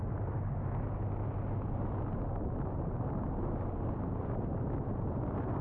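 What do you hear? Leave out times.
BMW R1200R's boxer-twin engine running steadily under way, with wind and road noise rushing over the microphone.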